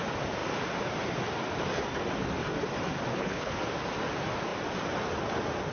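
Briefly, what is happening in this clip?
Steady rush of sea waves and wind buffeting the microphone.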